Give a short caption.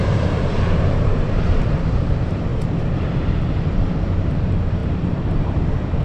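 Four Rolls-Royce AE 2100D3 turboprop engines and propellers of a C-130J-30 Super Hercules passing low and close. The drone drops in pitch as the aircraft goes by.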